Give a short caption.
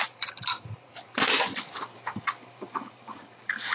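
Box cutter slitting the plastic shrink wrap on a sealed trading-card box.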